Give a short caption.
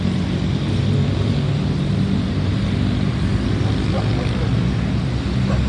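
Airbus A350-900 airliner passing high overhead, its twin Rolls-Royce Trent XWB turbofans making a steady low rumble that slowly grows a little louder.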